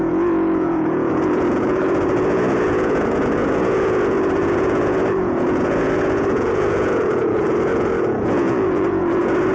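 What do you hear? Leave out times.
1983 Maico 490's two-stroke single-cylinder engine running loud and continuous while the dirt bike is ridden on a trail, its pitch wavering up and down as the throttle is worked.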